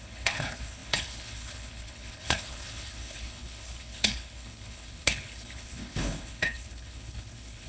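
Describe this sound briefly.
Ground beef with gravy mix and canned-vegetable liquid sizzling in a cast-iron skillet, a steady frying hiss.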